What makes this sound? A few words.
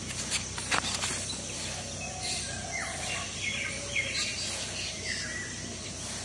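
page turning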